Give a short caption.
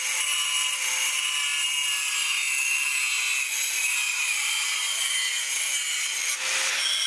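Angle grinder with an abrasive cut-off disc cutting through aluminium plate.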